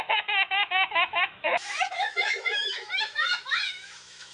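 A baby laughing in a quick run of short, even bursts, about five a second, cut off about two seconds in. It is followed by other laughter, denser and more irregular, which tails off near the end.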